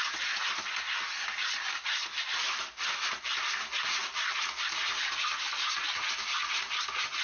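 A cat digging in a plastic litter tray of pellet litter: rapid, continuous scratching as its paws rake the pellets and scrape the bare bottom of the tray.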